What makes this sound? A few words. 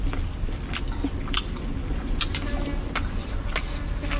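fly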